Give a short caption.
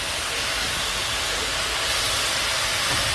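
Diced raw chicken sizzling in a hot frying pan as the pieces go in: a steady hiss, getting a little louder as more chicken hits the pan. The kitchen extractor hood fan runs underneath.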